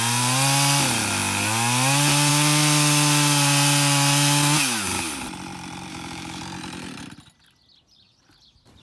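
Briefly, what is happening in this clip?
Petrol chainsaw cutting into a wooden log.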